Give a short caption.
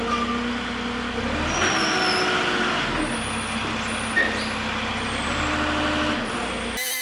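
Forklift engine running while it manoeuvres.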